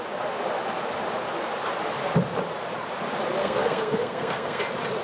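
Waves washing and breaking over a concrete ramp, a steady rushing surf, with a low thump about halfway through and a few sharp splashes near the end as a kayak hull is pushed through the shallow water.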